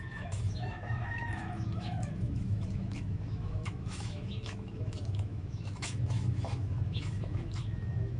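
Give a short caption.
Close-up chewing and mouth sounds of someone eating, with clicks from a plastic spoon and fork in a paperboard meal box, over a steady low hum.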